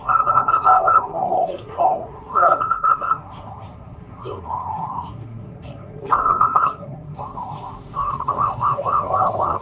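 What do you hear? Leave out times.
Zebra doves (perkutut) cooing.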